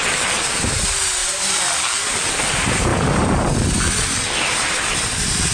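Electric drill boring small holes through a PVC pipe, the motor running with its pitch dipping and recovering as the bit cuts into the plastic. It is loudest about three seconds in.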